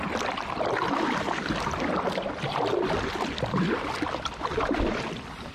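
Kayak paddle strokes splashing in creek water as the kayak is turned around, a stroke about every second, dying away near the end.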